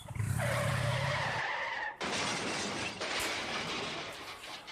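A vehicle skidding with a tyre screech, cut off about two seconds in by a loud crash with shattering and clattering that slowly dies away: a staged scooter accident.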